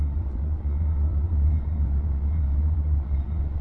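Container freight train rolling past, a steady low rumble.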